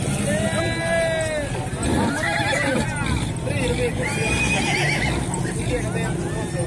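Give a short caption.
A horse whinnying, in short calls that rise and fall, amid the chatter of a market crowd over a steady low hum.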